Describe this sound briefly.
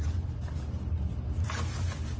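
Plastic bag and paper flour package rustling and crinkling in the hands, with several short crackles, over a steady low hum.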